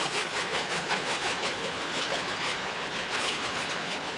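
A steam locomotive's exhaust beats, about five a second, fading over the first couple of seconds as it passes. The freight wagons behind it then roll past with their wheels clicking over the rail joints.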